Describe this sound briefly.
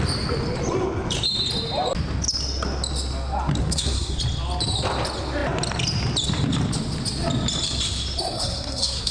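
Basketball bouncing on a hardwood gym floor amid voices, with a deep steady bass tone underneath for long stretches.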